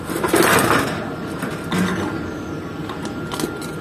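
A caged bird moving about in a wire aviary: a short rustling burst about half a second in, then scattered light clicks and taps.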